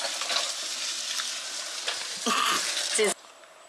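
A plastic spoon-straw stirring and scraping shaved ice in a paper cup, a steady gritty crunching. A brief louder burst with some voice in it comes about two and a half seconds in, and the sound stops abruptly just after three seconds.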